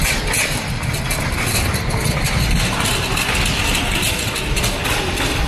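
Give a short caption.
Footsteps clicking on a hard tiled floor while walking, over a low rumble of handling noise.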